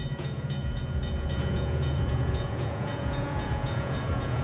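BNSF diesel-electric freight locomotives passing close, their engines running with a strong low rumble and steady high-pitched tones above it. A quick run of wheel clicks on the rails is heard in the first half-second.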